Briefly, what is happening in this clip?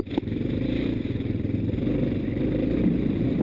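Steady, loud riding noise from a bike on a rutted dirt track: wind rumbling on the microphone together with the machine running and jolting over the ruts.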